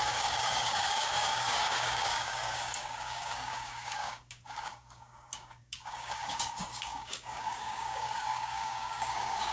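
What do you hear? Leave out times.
Small electric motor of a battery-powered remote-control toy bunny whirring with a steady whine.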